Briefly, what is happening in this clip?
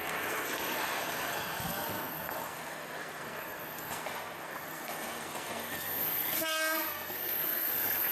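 KA Bandara YIA Ekspres diesel multiple unit approaching and running past, its wheels clattering over the rails.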